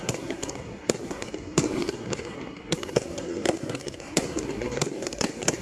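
Aerial fireworks going off shot after shot, sharp pops about two to three a second, irregularly spaced, over a steady background hiss.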